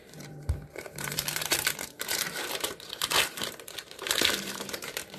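Plastic wrapper of a trading-card pack crinkling as it is handled and torn open, a dense run of short crackles starting about half a second in.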